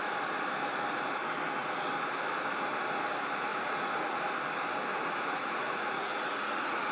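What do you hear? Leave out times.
MAP gas torch burning with a steady, loud hiss, heating a steel brush shaft to flow solder into the joint.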